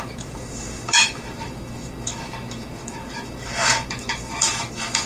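Metal mess kit clanking as it is handled and strapped onto a bread bag: one sharp clank about a second in, then a few lighter knocks and rattles near the end.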